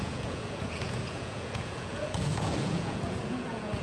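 Volleyballs being hit and smacking the court floor, with a loud pair of smacks a little over two seconds in, over crowd chatter in the hall.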